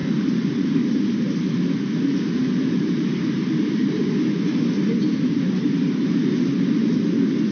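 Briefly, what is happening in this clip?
Steady low rumble of room noise in a large chamber, with no distinct events.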